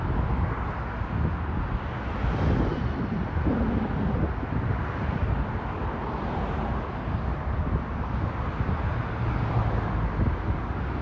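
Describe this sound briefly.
Dense road traffic.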